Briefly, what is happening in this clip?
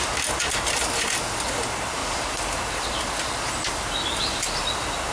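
Scattered light metallic clicks and taps as a mudguard stay is bolted to a bicycle's rear dropout eyelet with an Allen key and nut.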